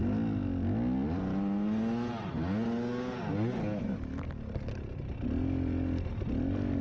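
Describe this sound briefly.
Husqvarna TX 300 two-stroke dirt bike engine being ridden hard on a tight trail.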